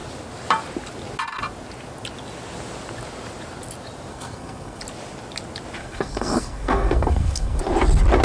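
Close-miked eating sounds: a few light clicks over a steady hiss, then from about six seconds in louder, irregular chewing and mouth noises with a low rumble on the microphone.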